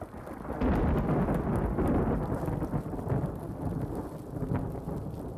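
Deep rumbling roar like thunder, swelling about half a second in and holding on with a rolling, uneven level.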